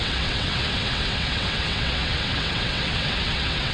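Steady rushing hiss of air noise on the flight deck of an Airbus A321neo on short final approach.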